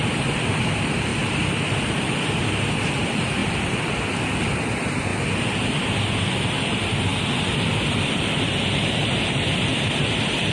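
Steady rushing background noise, even throughout, with no distinct knocks, voices or rhythm.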